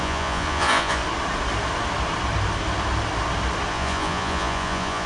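Steady low rumble inside an Amtrak Horizon passenger rail car, with one sharp knock about half a second in.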